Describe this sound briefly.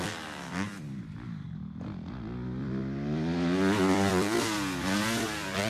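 Dirt bike engine revving: a few short throttle blips.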